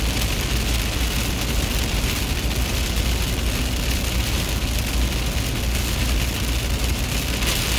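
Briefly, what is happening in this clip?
Steady low rumble and even hiss of a vehicle driving at speed, heard from inside the cabin.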